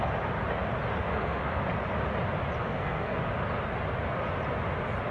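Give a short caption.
Steady, unchanging roar of water pouring down the eroded Oroville Dam spillway, heard through a phone livestream that cuts off the high end.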